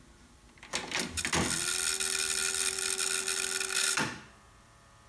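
Onkyo TA-1500 cassette deck's transport: a few mechanical clicks as a key is pressed, then the tape fast-winding with a motor whir that rises in pitch and holds steady for about two and a half seconds, ending in a sharp clunk as the transport stops.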